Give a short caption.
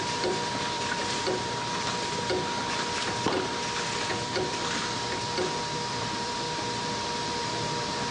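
Intermittent lid plugging machine running.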